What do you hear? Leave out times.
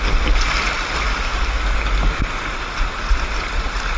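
Shallow river water rushing and splashing around a canoe as it runs through a rocky riffle, over a steady low rumble.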